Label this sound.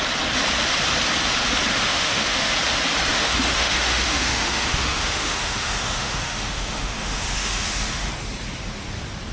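fountain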